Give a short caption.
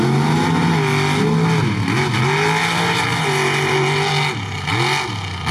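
Ford Explorer-bodied mega mud truck's engine revving hard through a mud pit. Its pitch climbs and drops again and again as the throttle is worked, with a few sudden breaks between runs.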